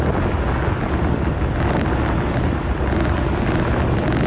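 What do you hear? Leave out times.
A Jeep's engine running at a steady speed while driving, with heavy wind buffeting the microphone throughout.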